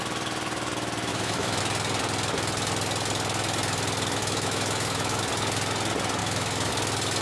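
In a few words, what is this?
small engine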